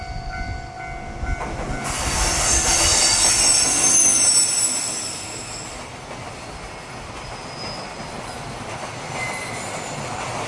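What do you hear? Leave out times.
A long container freight train of Koki flat wagons running past.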